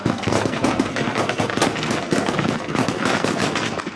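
Machine gun firing long, rapid bursts of automatic fire at close range, the shots following one another in quick succession.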